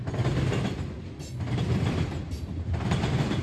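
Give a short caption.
Manifest freight train's cars rolling across a railroad diamond crossing.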